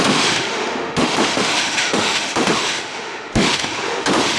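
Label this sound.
machine gun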